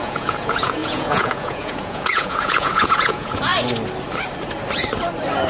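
Chatter of passengers' voices on an open-air deck, with scattered clicks and knocks.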